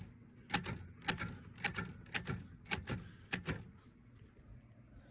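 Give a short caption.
Olympia B12 manual portable typewriter keys struck one at a time.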